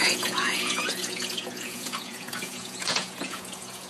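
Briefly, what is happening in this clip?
A low steady hum under handling rustle.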